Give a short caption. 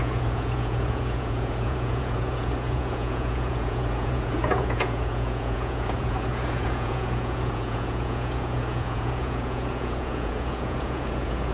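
Steady water trickling and bubbling in a rack of aquarium tanks over a low steady hum, with a few brief splashes as a fish net is worked through a tank.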